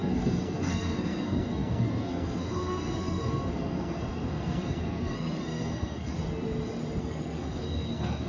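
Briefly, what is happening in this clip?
Amtrak Amfleet passenger coaches rolling past a station platform: a steady rumble of steel wheels on rail with high-pitched wheel squeal and a few sharp clacks.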